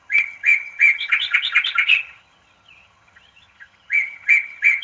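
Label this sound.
bird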